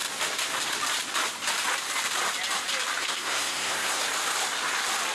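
Burning wood framing of a house fire, crackling and popping densely over a steady hiss.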